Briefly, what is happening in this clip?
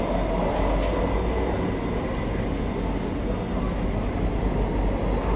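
Underground metro train rumbling along a station platform.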